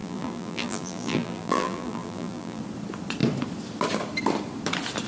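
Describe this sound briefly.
Tennis balls struck by rackets and bouncing on a hard court: a string of sharp pops at irregular intervals.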